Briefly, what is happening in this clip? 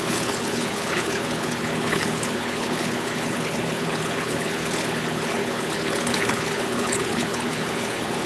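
Distilled water pouring in a steady stream from a plastic gallon jug into the narrow neck of a plastic coolant jug as it fills, measured out to dilute concentrated antifreeze.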